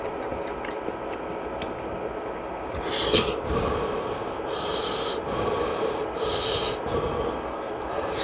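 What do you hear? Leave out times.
Close-up eating sounds of fish cake soup: chewing and slurping.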